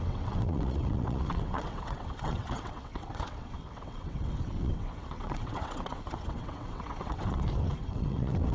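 Mountain bike descending a dirt singletrack at speed: wind buffets the camera microphone over tyre noise on dirt. Irregular knocks and rattles come from the bike as it hits bumps and roots.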